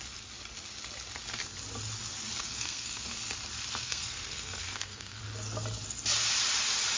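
Tilapia fillet sizzling in oil and butter in a hot nonstick frying pan while a silicone spatula slides under it and turns it over, with a few light scrapes and taps. About six seconds in, the sizzle suddenly gets much louder.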